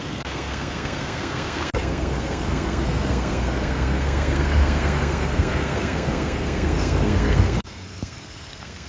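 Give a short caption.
Rushing floodwater and falling rain, a continuous hiss that jumps louder or softer at several abrupt changes.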